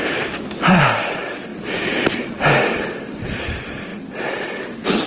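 Heavy, rhythmic panting close to the microphone, about one breath a second, with a couple of short voiced grunts: a person out of breath from exertion.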